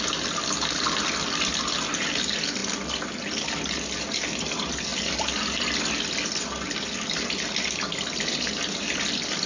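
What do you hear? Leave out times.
Water running steadily from a hose into the spin drum of a Costway mini twin-tub washing machine. The drum is turned by hand to spread the rinse water and fabric softener through the load.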